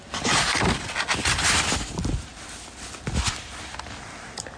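Paper rustling and soft knocks as a picture book's pages are turned and handled, for about two seconds, followed by one more soft knock.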